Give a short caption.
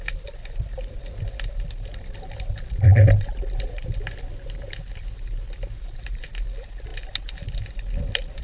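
Underwater sound picked up by a camera in the sea.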